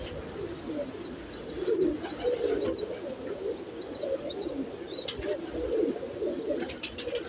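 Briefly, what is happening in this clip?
Domestic pigeons cooing softly.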